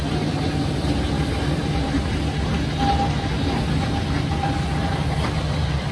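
Jet airliners taxiing: a steady low rumble of engines at idle thrust, with a faint held whine through the middle.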